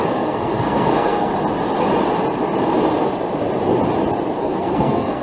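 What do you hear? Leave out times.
Intermodal container freight train passing close by.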